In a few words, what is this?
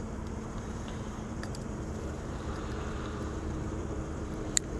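bottle cap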